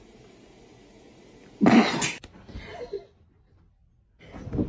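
A dozing dog lets out one short, loud burst of breath through its nose about two seconds in. Other noise from the next clip starts near the end.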